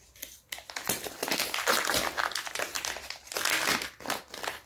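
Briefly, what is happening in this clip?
Plastic cheese bag being cut open and handled: irregular rustling and crackling of the plastic.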